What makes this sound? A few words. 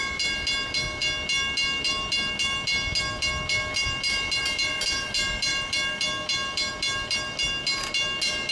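crossing bell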